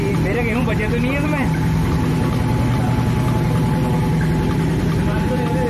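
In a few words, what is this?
flour mill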